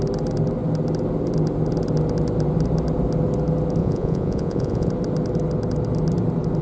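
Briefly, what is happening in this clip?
Car engine and tyre noise heard inside the cabin while driving steadily on a paved road: an even, low hum.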